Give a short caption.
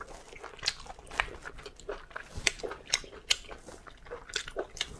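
Close-up mouth sounds of a person eating spicy snails: wet chewing and smacking with many sharp lip and tongue clicks, and a few short slurps.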